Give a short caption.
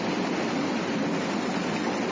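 Steady rushing noise of a houseboat under way on open water, with no distinct tones or strokes.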